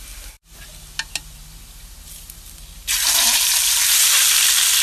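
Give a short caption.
Pieces of rat meat sizzling as they fry in a pan.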